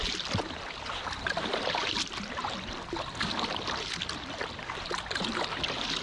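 Packraft paddling on a lake: the paddle blades dipping into the water, with water splashing and trickling off the blades between strokes.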